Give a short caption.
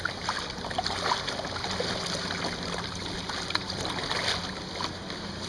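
Kayak paddling on a river: irregular paddle strokes splashing and dripping in the water, with wind buffeting the microphone.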